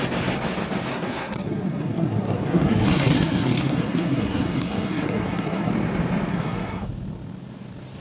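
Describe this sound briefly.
Automatic car wash heard from inside the car cabin.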